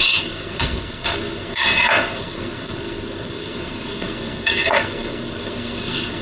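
Kitchen knife cutting soft grilled eggplant on a cutting board: several short knocks and scrapes of the blade against the board, loudest about one and a half seconds in and again about four and a half seconds in.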